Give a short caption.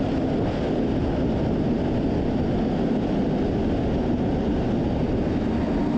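Steady roar of a C-130J Super Hercules's four turboprop engines and the wind rushing past its open cargo ramp, heard from inside the hold.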